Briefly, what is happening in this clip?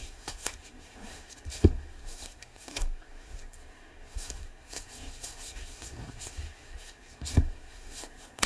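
2019 Topps Allen & Ginter baseball cards being flipped through by hand, a steady run of soft card-on-card slides and clicks.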